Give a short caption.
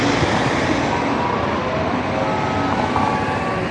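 Downtown street traffic.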